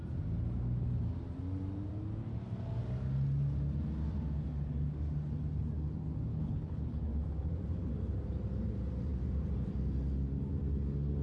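Road traffic led by a semi-trailer truck's diesel engine pulling under load, its note rising about one and a half to three and a half seconds in and then holding steady over a low rumble.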